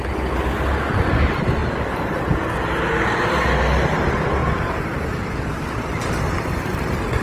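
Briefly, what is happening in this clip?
Road traffic going by.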